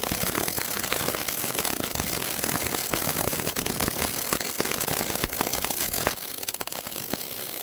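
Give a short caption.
MIG welding arc crackling steadily as a bead is run on 15 mm thick steel plate.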